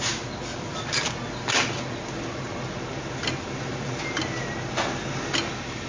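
Scattered light metallic clicks and taps as metal parts, an angle grinder and locking pliers, are handled and fitted on a drill press table, with one louder knock about one and a half seconds in. A faint steady hum runs beneath.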